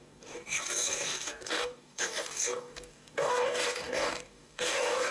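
A spoon stirring watery curry broth with vegetables in a metal pot, sloshing in several separate sweeping strokes.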